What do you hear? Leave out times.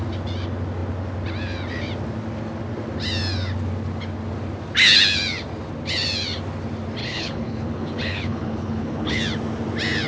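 Birds calling over and over, each call a quick falling cry, above the steady low drone of the passing ship's engine.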